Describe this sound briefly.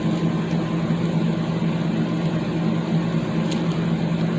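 Electric fan running with a steady hum.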